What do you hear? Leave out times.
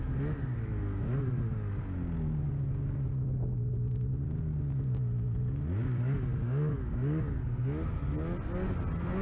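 Snowmobile engine revving up and down over and over as the throttle is worked through deep powder snow.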